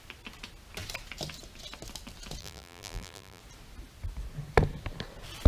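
Light, irregular clicking and tapping, then a few heavier thumps near the end as the camera is picked up and moved.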